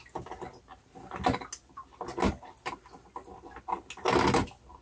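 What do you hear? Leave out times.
Irregular small clicks and knocks of metal and plastic parts being handled while a turntable's cueing lift mechanism is refitted from underneath the chassis.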